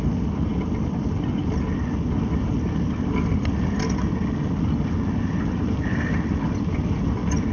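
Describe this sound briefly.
Steady rush of wind on the microphone and tyre rolling noise from a bicycle riding along an asphalt road.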